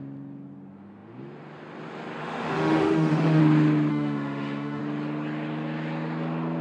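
Ford Ranger V6 running through a Flowmaster American Thunder cat-back exhaust with a Super 50 muffler and dual tailpipes. At first it fades as the truck drives off. Then it gets louder as the truck passes close by, loudest about two and a half to three and a half seconds in with a slight drop in pitch, and stays steady as the truck pulls away.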